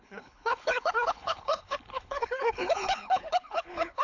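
A person's voice making rapid wordless vocal sounds, short pitched syllables at about four or five a second.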